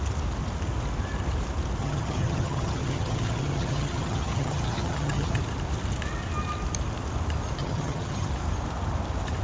Tempelhofer Feld, Berlin, Deutschland - dry leaves in the wind, city hum
place revisited on a cold spring day, remains of snow all around, constant wind from the north amplifies the city hum, dry leaves and branches of poplar trees.
(SD702, Audio Technica BP4025)